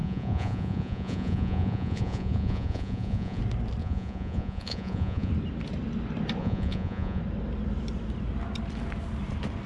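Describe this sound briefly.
An engine running steadily, its low hum with a faint higher whine that slowly falls.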